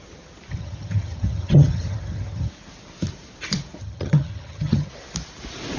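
A kitten's paws padding and clicking on a laminate floor: scattered soft taps and knocks, with one louder thump about one and a half seconds in.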